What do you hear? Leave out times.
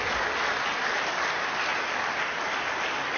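Audience in a large hall applauding.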